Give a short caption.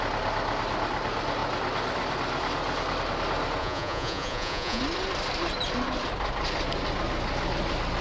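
Diesel tractor engine running steadily as the tractor is driven slowly into a shed.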